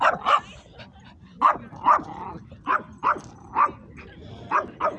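Small fluffy dog barking repeatedly: about nine short barks, mostly in quick pairs about a third of a second apart.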